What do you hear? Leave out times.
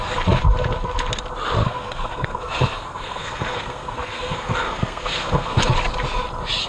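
Giant Trance mountain bike climbing a rocky trail: irregular knocks and rattles as the tyres and frame go over rock steps, over a steady rush of wind and tyre noise.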